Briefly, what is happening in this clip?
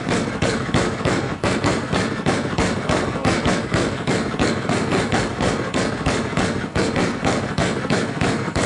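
Dubbed-in automatic gunfire.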